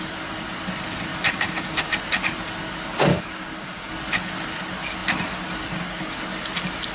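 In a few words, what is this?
spreader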